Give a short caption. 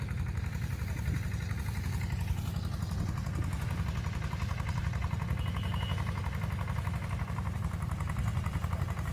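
Tractor engine running steadily while tilling a dry field, a continuous low rumble with a fine, even pulse.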